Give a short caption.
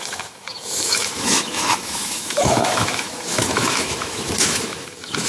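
Non-woven frost-protection fleece rustling in irregular bursts as it is handled and pulled at around a wrapped shrub, with a few sharp clicks.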